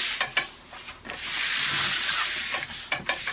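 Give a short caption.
A car seat being turned around on a cardboard sheet on a wooden tabletop: two spells of scraping and rubbing.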